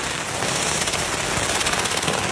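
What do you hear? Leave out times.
A roll of plastic stretch wrap unspooling fast as a car pulls the film off it.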